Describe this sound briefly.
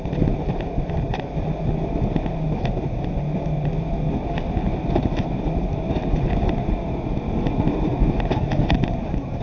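Off-road buggy driving along, its engine running steadily under road noise, with scattered sharp clicks and knocks.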